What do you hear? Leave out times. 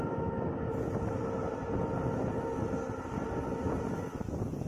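Passenger train running, heard from an open coach window: steady rumble and wheel clatter.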